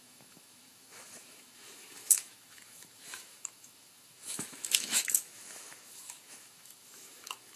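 West Highland white terrier mouthing and nibbling at a finger: irregular wet clicks and smacks of teeth and tongue, busiest for about a second in the middle.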